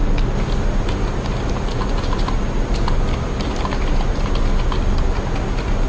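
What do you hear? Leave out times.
Computer keyboard being typed on: a run of quick, irregular key clicks, over a steady low hum.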